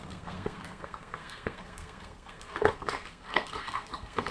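Plastic wrapping crinkling and rustling, with irregular small crackles and clicks, as a wrapped pack of trading cards is worked out of a cardboard advent-calendar compartment; the loudest crackle comes about two and a half seconds in.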